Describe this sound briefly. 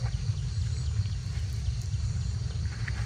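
Insects trilling steadily in a high, continuous chorus over a low rumble, with scattered faint clicks.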